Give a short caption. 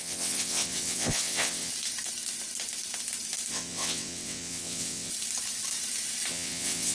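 Asparagus and cherry tomatoes sizzling steadily in oil in a cast-iron skillet as they sauté. A few sharp clicks of a metal fork against the bowl and pan as minced garlic is added.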